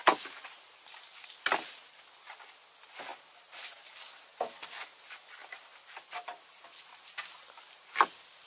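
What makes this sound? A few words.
wooden poles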